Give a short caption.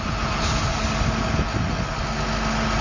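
Six-cylinder turbo diesel of a bucket truck running steadily, powering the hydraulics through the PTO as the boom is lowered.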